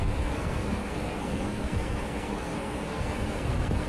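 Steady background noise: an even hiss with a low, fluctuating rumble.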